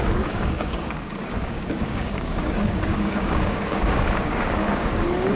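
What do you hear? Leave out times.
Mountain bike ridden fast down a rough dirt singletrack, heard from the rider's own camera: steady wind rush on the microphone, with tyre noise on dirt and the bike rattling and knocking over bumps.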